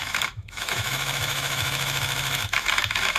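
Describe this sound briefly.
Small electric motor of a homemade RC toy tractor running at full speed, its gearbox rattling and clicking because the gears are broken and the wheels are not turning.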